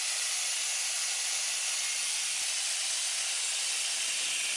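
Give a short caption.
Angle grinder with a cut-off wheel cutting into the steel of a 20-pound propane tank, in two long steady runs with a short pause and spin-down between them.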